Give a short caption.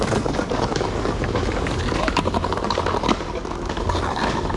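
Skateboard wheels rolling over paving stones, with the knocks and clacks of boards, and people talking in the background.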